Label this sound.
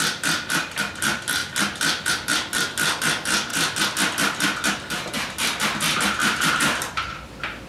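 spray bottle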